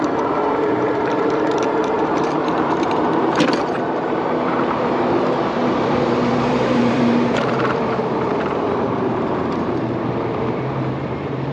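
Street traffic heard from a moving bike: a steady rush of road noise with the humming of vehicle engines slowly shifting in pitch, and a single sharp knock about three seconds in.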